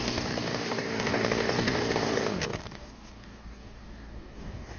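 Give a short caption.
Chainsaw revving up and down several times.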